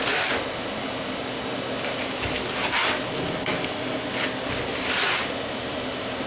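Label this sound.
camera shutter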